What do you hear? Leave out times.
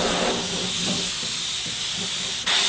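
Compressed-air blow gun on an air hose blasting.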